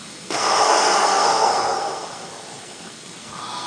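A woman breathing deeply and audibly while holding a stretch: one long breath begins suddenly about half a second in and fades over nearly two seconds, then a softer breath starts near the end.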